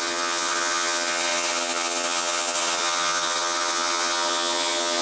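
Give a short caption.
Plunge router with a dust extractor running through its hose, starting up and cutting a stopped groove in a hardwood panel.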